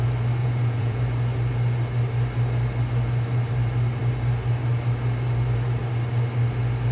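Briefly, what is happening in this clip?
A steady low machine hum with an even hiss above it, unchanging throughout.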